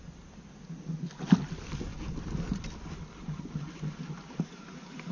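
Handling noises on a fishing kayak: light knocks and taps of gear against the hull, with one sharper knock about a second in.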